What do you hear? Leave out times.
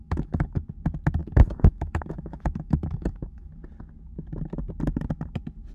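Typing on a computer keyboard.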